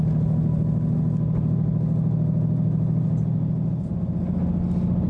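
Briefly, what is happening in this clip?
Diesel train running, heard from aboard: a steady rumble with an engine drone whose note shifts a couple of times, and a few faint clicks.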